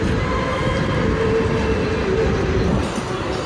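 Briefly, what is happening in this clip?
A train running on rails.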